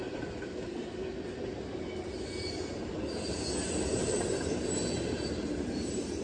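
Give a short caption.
Freight train cars rolling past close by with a steady rumble of wheels on rail.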